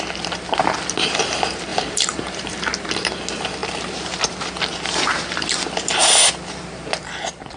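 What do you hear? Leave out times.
Close-up wet chewing of a big sauce-covered mouthful, with many short sticky smacks and clicks of lips and mouth.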